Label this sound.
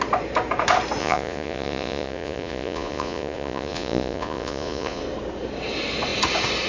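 soldering iron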